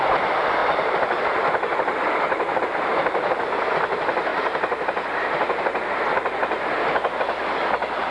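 Electric passenger train passing close by, a steady rumble and rush of running noise with the wheels clattering over rail joints.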